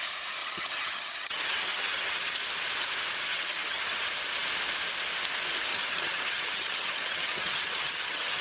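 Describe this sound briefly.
Catfish pieces sizzling in hot oil in a wok, a loud steady hiss.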